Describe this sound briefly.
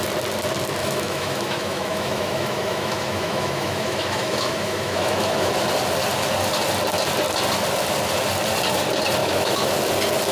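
Egg, shrimp and rice stir-frying in a wok: steady sizzling.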